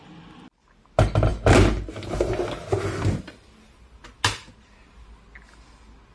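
Knocking and clattering of things being handled on a kitchen worktop for about two seconds, then a single sharp click as the electric kettle is switched on.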